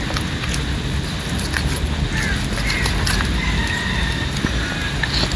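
Chickens calling: several short high calls and one longer held call, over a steady low rumble with scattered clicks.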